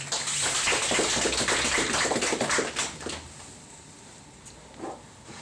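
Audience applauding a poetry reading: a burst of dense clapping, loud for about three seconds, then thinning out and fading.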